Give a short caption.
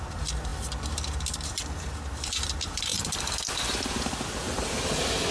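A car flip key and its ring jingling and clicking in the hand.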